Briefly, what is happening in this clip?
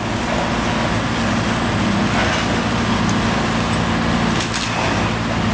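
A demolition excavator's diesel engine runs steadily while debris crashes and clatters now and then as the building is torn down.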